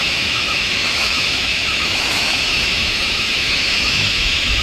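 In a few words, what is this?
insects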